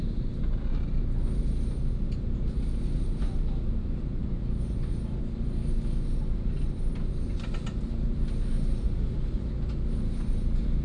Fengyuan Dist., Taichung City, Taiwan - Train compartment
Train compartment, Messages broadcast vehicle interior